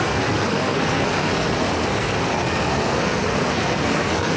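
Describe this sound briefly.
River whitewater rushing over rapids, a steady even rush of churning water.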